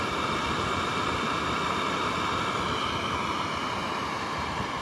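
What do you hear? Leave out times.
Primus gas-canister backpacking stove burning at full flame, a loud steady hiss under a stainless pan of water coming to a boil.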